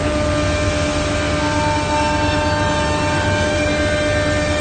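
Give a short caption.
CNC door hinge-boring and lock-mortising machine running: a steady spindle whine over a lower hum.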